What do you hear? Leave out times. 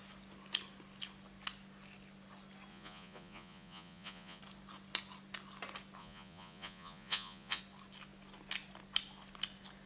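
Close-up chewing and crunching of crispy fried chicken legs wrapped in lettuce.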